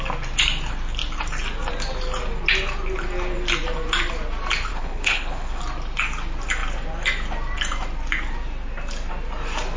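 Close-miked eating sounds: chewing squid and rice with wet mouth noises, irregular clicks and smacks coming every half second or so.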